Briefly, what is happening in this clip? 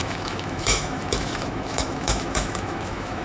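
Hands in thin plastic gloves kneading ground meat for hamburg steak in a glass bowl: crinkling of the gloves over the wet squish of the meat.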